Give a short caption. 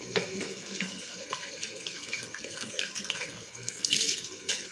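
Beef and tomato sauce boiling hard in an aluminium pot: a steady bubbling with a few brief, louder splashes.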